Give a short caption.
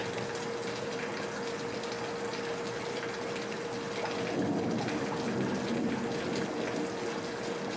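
Steady rain falling, with water pouring and splashing from leaky gutters, over a faint steady hum.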